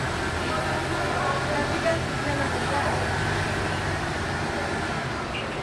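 Street noise: a tow truck's engine running steadily while its crane lifts a car onto the truck bed, with traffic and people talking in the background.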